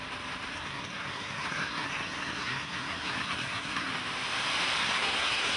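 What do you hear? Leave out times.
A center-console boat with twin Yamaha F115 four-stroke outboards running at speed, the engines' steady hum under a constant rush of wind and hull spray.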